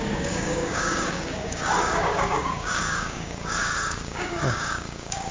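A crow cawing: five harsh caws, about one a second.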